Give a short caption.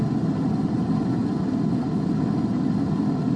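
Steady, unchanging mechanical drone of a running machine, a low hum with faint steady tones above it.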